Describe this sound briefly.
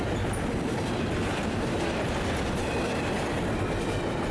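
Double-stack intermodal container well cars of a freight train rolling past close by, their steel wheels running steadily on the rails.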